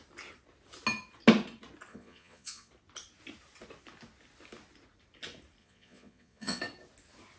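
Spoons and chopsticks clinking and scraping against ceramic bowls during a meal: a scatter of short sharp clinks, some briefly ringing, the loudest about a second in.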